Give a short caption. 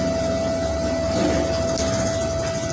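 A steady high-pitched electrical whine.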